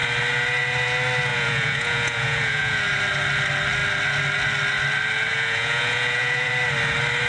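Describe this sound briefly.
600cc micro sprint car's motorcycle-derived engine, heard from on board, running hard lap after lap.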